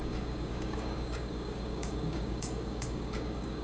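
A few sharp computer mouse clicks, about four in the last two seconds, over a steady low hum of background noise.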